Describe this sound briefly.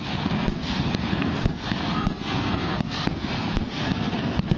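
Fireworks going off in rapid succession.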